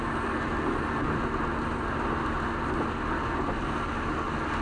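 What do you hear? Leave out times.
Steady road noise heard from inside a moving car: tyres running on wet pavement with a low engine hum.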